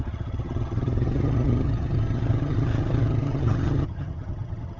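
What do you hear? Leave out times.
Motorcycle engine running at low revs with an even chugging beat.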